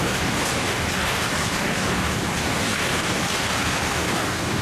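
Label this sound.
wind and waves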